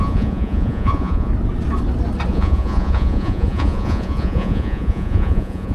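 Open-air parking-lot tram on the move: a steady low rumble of the drive and tyres, with loose rattles and clicks from the open passenger car.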